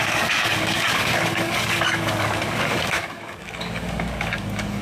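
Wooden house structure cracking and splintering as it is torn down: dense crackling with a single loud crack about three seconds in, after which the breaking dies down. A machine engine runs steadily underneath.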